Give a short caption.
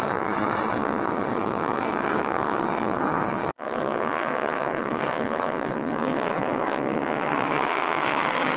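USAF Thunderbirds F-16 Fighting Falcon fighter jets running loud and continuous overhead, with a sweeping, phasing rise and fall as the jets pass.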